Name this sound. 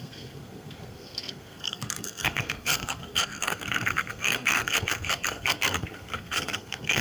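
plastic bag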